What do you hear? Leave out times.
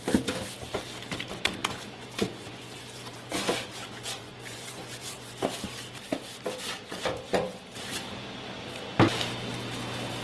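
Kitchen work sounds: a steady mechanical hum that cuts in and out abruptly several times.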